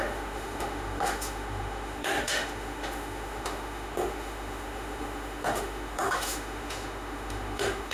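Metal ladle stirring and scraping a thick masala in a steel kadai, with irregular clinks and scrapes of metal on metal every second or so.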